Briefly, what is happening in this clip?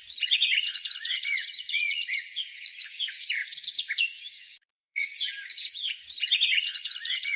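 Small songbirds chirping and twittering in a dense, busy chorus.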